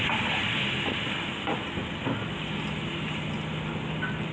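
Spatula stirring chickpea curry in a kadai, the curry sizzling steadily after water has been added over a high flame, with a few knocks of the spatula against the pan in the first half. A steady low hum comes in about halfway through.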